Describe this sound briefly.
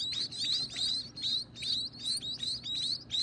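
Finch nestlings begging to be fed.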